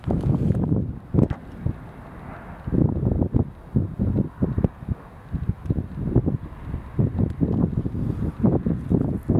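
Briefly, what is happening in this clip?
Wind buffeting the microphone: a loud, irregular low rumble that swells and fades in gusts.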